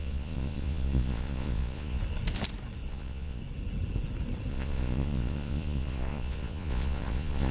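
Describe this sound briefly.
Mountain bike ridden fast over a dirt forest trail.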